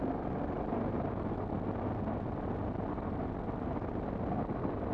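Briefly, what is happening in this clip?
Motorcycle engine running steadily while riding on a gravel road, mixed with wind noise on the helmet microphone.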